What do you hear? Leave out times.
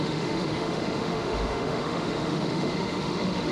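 Rotary carpet extraction machine running: a steady suction rush with a motor whine as the spinning head works the carpet.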